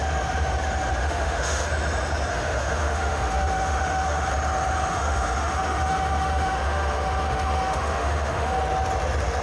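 Large-scale model diesel locomotives, two MTH RailKing SD70ACe units and a Bachmann Santa Fe unit, running a freight train along a garden railway, with a steady low rumble and a steady hum.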